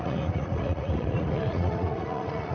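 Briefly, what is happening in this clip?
Bus engine running as heard inside the cabin.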